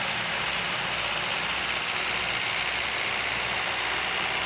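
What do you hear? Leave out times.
Steady road noise of a moving motor vehicle, an even rushing hiss.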